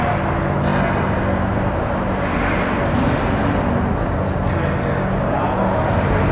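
Ice rink ambience: a steady hum and hiss with a thin high tone running through it, and a few faint knocks and scrapes from skates and sticks in distant play.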